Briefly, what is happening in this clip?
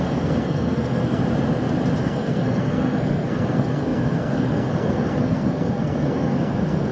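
Steady cabin noise of an Embraer ERJ-145 climbing after takeoff: its two rear-mounted Rolls-Royce AE 3007 turbofans and the rush of airflow heard from a seat over the wing, with a faint steady hum running through it.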